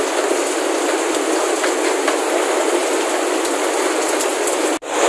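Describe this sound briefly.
Heavy rain falling steadily, an even hiss with scattered drop ticks.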